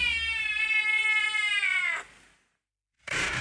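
A long, drawn-out cat yowl lasting about two and a half seconds, its pitch sagging at the end before it cuts off. After a brief gap, a loud rush of noise starts near the end.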